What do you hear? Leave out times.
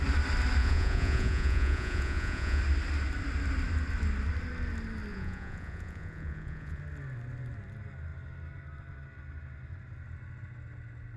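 Arctic Cat ZR 500 snowmobile's two-stroke engine running at speed under throttle, with rushing wind and track noise.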